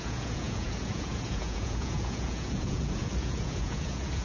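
Heavy downpour of rain falling steadily and splashing onto a flooded street, with a continuous low rumble underneath.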